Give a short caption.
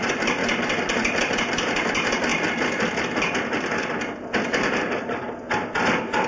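Drain-cleaning machine running, its spinning cable rattling and clattering against sand packed in the sewer line.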